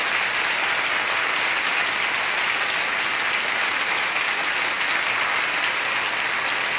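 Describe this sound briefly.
Theatre audience applauding.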